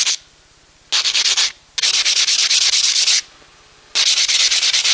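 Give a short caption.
Hand-held diamond pad rubbed in rapid back-and-forth strokes over a silver and vitreous enamel champlevé piece, grinding the enamel flush with the silver. The rubbing comes in several stretches broken by short silences.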